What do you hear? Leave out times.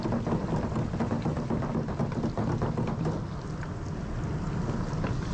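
Chips deep-frying in a commercial twin-basket fryer.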